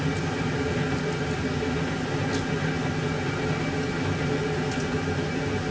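Steady whirring hum of a running kitchen appliance, with a few faint light clicks from garlic cloves being peeled by hand.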